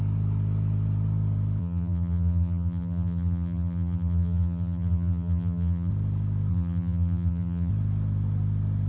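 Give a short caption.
Ferrari F8 Tributo's twin-turbocharged V8 idling steadily at an even pitch, with no revving.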